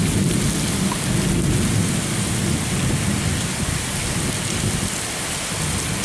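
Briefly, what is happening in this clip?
Gusty cyclone wind buffeting the microphone.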